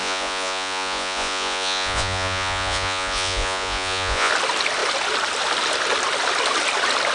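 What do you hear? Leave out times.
A stream running steadily over rocks.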